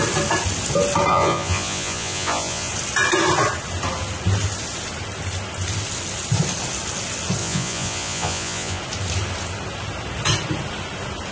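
A pan of crab and shrimp broth bubbling at a steady boil, with a few scattered knocks and scrapes of a utensil against the pan as the pot is stirred.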